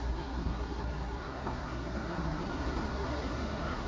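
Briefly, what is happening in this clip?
Pindad Anoa 6x6 armoured personnel carrier under way, heard from inside its troop compartment.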